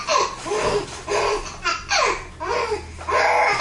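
Baby laughing hard in a string of short peals, each sliding down in pitch.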